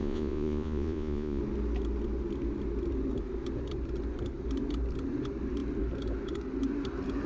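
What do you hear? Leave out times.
Silence.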